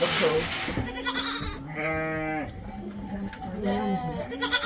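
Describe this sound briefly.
Young goat kids bleating, a string of calls.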